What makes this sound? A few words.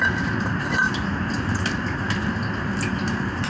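screwdriver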